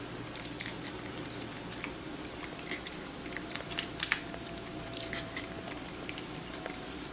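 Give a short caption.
A cat chewing and eating food.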